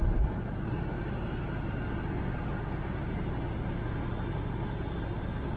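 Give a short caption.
Steady road and tyre noise of a car cruising on a highway, heard from inside the cabin.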